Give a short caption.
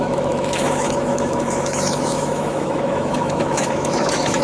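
JCB 4DX backhoe loader's diesel engine running steadily under load, with a constant whine, as the backhoe arm lifts and swings a bucket of soil. A few faint clicks sound over it.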